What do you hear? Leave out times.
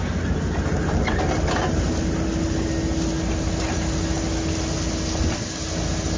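Tractor pulling a Bourgault air drill and air cart into the ground.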